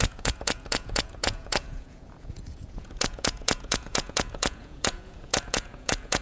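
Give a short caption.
Pneumatic brad nailer firing 1-inch wire nails into the wooden top bars of beehive frames.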